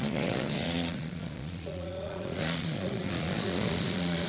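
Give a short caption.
Two 450-class single-cylinder four-stroke race quads lapping an indoor dirt oval, their engines revving up and down repeatedly through the turns, heard inside an enclosed arena hall.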